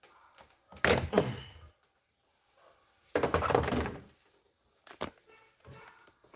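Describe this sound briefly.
Plastic air-intake parts of a car engine bay being worked loose by hand: the stock intake duct and air-filter box are being removed.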